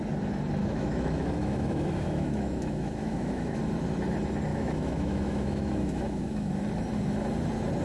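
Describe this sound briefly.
A heavy truck's diesel engine running, heard inside the cab.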